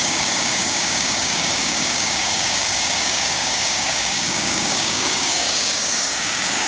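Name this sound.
air blow gun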